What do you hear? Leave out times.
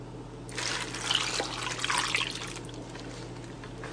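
Chicken broth poured from a plastic measuring cup into a plastic slow-cooker liner over frozen chicken breasts, trickling and dripping.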